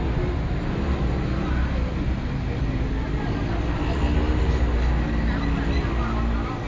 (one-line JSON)
{"title": "New Taipei City, Taiwan - SoundWalk, Traditional markets", "date": "2012-11-09 11:38:00", "latitude": "25.06", "longitude": "121.50", "altitude": "17", "timezone": "Asia/Taipei"}